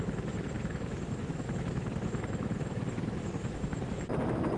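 Helicopter rotors running, a steady rapid chopping, jumping louder and sharper about four seconds in.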